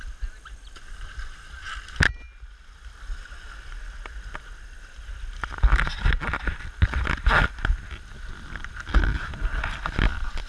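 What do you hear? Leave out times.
Muffled rubbing and knocking from a GoPro camera worn under a diver's neoprene hood as the wearer walks over shore rocks, with water lapping.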